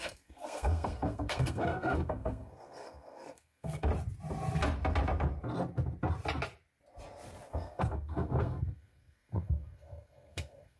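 Irregular knocks, bumps and rubbing as hands work inside a wooden kitchen cabinet, brushing the shelf and setting a cordless drill in place. Near the very end the cordless drill starts running.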